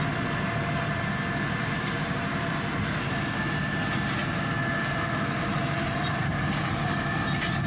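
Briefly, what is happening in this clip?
Heavy diesel road-construction machinery running steadily.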